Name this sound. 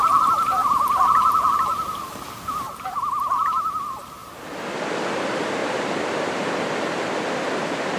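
loon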